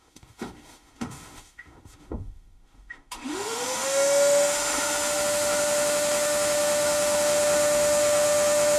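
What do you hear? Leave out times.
A few soft handling knocks.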